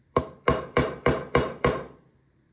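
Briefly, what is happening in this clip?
A hammer tapping a metal punch to drive string-through body ferrules into their holes in a guitar body.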